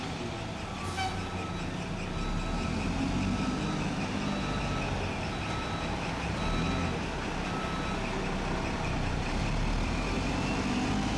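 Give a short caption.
Mack MR front-loader garbage truck diesel engines running and revving as the trucks maneuver.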